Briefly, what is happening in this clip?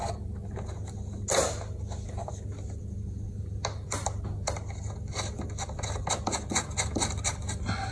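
Small clicks and scratching of hands handling parts at a trolling motor's cable fitting, over a steady low hum.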